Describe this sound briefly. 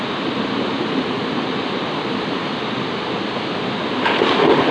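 Steady rush of a rocky forest stream flowing into a pool.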